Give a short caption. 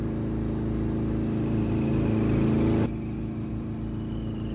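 Motorcycle engine running steadily under way, a droning hum.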